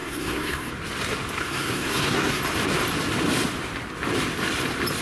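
Nylon fabric of a tent's hanging inner being lifted and shaken out, rustling in several soft swishes; the loudest comes a little over two seconds in.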